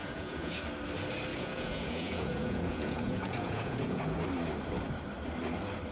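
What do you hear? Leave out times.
Manchester Metrolink Bombardier M5000 tram running past and pulling away along curving track, its wheels grinding and scraping on the rails with a wavering tone.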